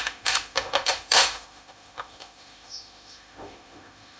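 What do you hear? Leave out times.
Small screwdriver and screw clicking and tapping against the plastic underside of a Sony Vaio E series laptop as the hard-disk compartment door screw is put back.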